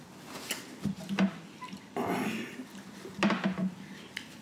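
Small mouth and eating noises, with a breath out and a few light clicks and knocks, one of them as a glass of ice water is picked up nearly three and a half seconds in.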